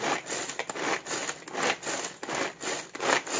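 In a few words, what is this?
vegetable chopper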